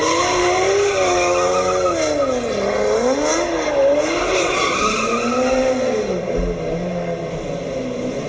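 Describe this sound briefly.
Lamborghini Murciélago's V12 revving up and down hard while spinning donuts, with tyres squealing.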